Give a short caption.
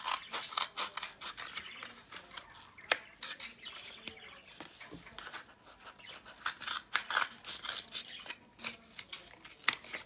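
Scissors snipping through a cardboard paper towel tube: a long series of sharp cutting snips and crunches, with short pauses between cuts.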